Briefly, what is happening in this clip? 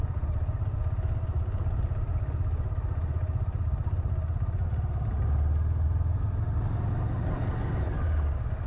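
Steady engine and road noise from a moving vehicle, with a heavy low rumble.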